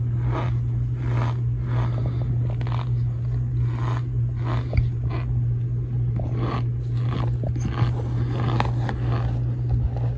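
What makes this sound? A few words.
cornstarch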